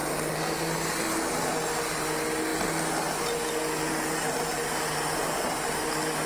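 Electric immersion (stick) blender running steadily in a bowl of gazpacho, its motor holding one steady pitch. It is puréeing the soup and blending in an olive oil and vinegar dressing.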